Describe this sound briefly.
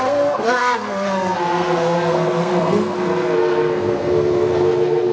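Formula 1 racing engines at high revs. A Ferrari F1 engine is blipped several times.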